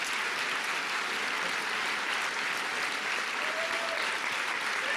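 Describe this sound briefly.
Large audience applauding, a steady clapping with a few voices calling out over it.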